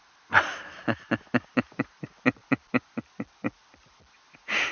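A man laughing: a breathy run of short chuckles, about four or five a second, trailing off, then a sharp intake of breath near the end.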